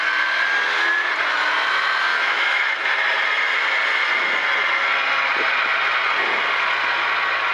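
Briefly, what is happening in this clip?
Rally car engine heard from inside the cabin, accelerating hard.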